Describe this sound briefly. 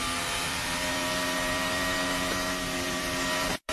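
Mercedes Formula One car's 1.6-litre turbocharged V6 hybrid engine running at high revs, heard through the onboard camera. Its pitch holds mostly steady.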